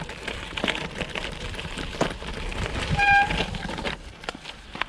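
Gravel bike tyres crunching and rattling over a gravel track, with many small clicks and knocks, easing off about four seconds in. A single short high beep sounds about three seconds in.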